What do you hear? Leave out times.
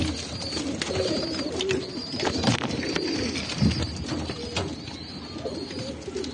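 A loft full of domestic pigeons cooing continuously in overlapping low calls, with a thin high chirping repeating over them and occasional short knocks.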